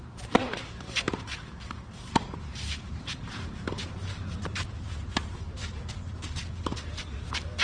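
Tennis rally: sharp pops of racket strings striking the ball, the two loudest about a second and two and a half seconds in, then fainter hits and bounces every second and a half or so, over footsteps and shoe scuffs on the court. A low steady rumble runs underneath, and a brief rush of noise comes near the end.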